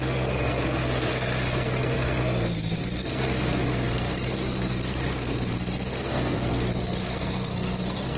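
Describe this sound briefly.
Gray farm tractor's engine running steadily while pulling a plow through the paddock, heard from the driver's seat.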